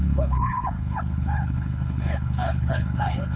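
Hyundai Veloster Turbo's 1.6-litre turbocharged four-cylinder catching through a freshly installed Magnaflow cat-back exhaust. It revs up briefly on starting, then settles about half a second in to a steady, deep idle.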